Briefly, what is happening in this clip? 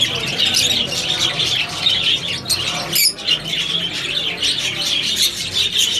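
A group of caged peach-faced lovebirds chattering with a constant stream of short shrill chirps and squawks.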